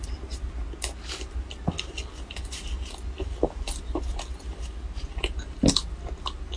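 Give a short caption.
Close-miked chewing and crunching of cooked crab, with many short sharp clicks.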